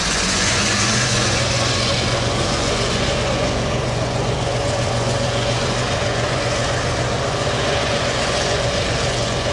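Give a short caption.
EMD G12 diesel locomotive engine running as the freight train rolls slowly past.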